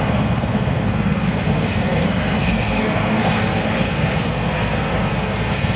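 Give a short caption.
Heavy-lift helicopter hovering low while it fills its water tank, its rotors and engines running steadily and loudly with a fast, even rotor beat.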